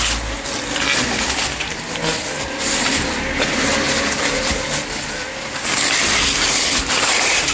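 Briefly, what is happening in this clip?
Landxcape LX790 robot lawn mower running, its motor giving a faint steady whine under rustling and crackling from wet weeds and fallen leaves.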